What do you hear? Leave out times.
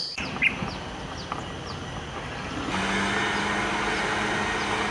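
Outdoor ambience that changes with each cut.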